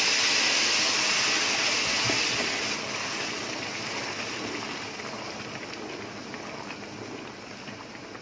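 Boiling water poured onto rice frying in hot oil in a pot, setting off a loud hissing sizzle that fades steadily as the pot settles into a bubbling boil.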